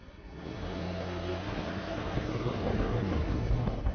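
A motor vehicle's engine accelerating. It comes in about half a second in and grows steadily louder.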